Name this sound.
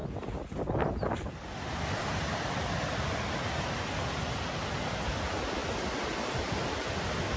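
waterfall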